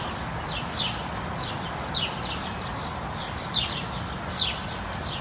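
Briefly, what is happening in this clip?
A woodpecker pecking at a peanut shell.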